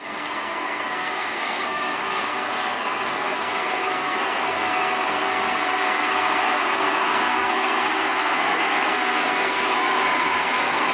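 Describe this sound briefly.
Diesel engine of a single-drum road roller running steadily, with a steady high whine over the engine note. The sound starts and cuts off abruptly.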